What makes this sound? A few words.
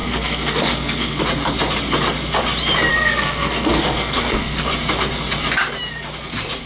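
cat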